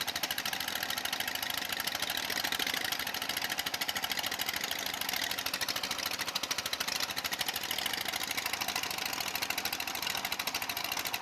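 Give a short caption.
Engine of a floating suction-dredge raft running steadily with a fast, hard knocking rhythm.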